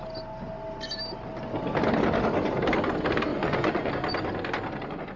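Heavy earthmoving machinery running with a steady whine, then loud rattling and clattering about one and a half seconds in that lasts a few seconds.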